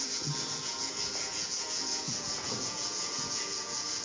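A steel barbell shaft being scrubbed by hand in quick, even back-and-forth strokes, several a second, cleaning the bar.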